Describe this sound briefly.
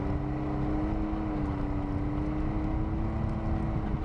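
Off-road vehicle's engine pulling steadily while driving on sand.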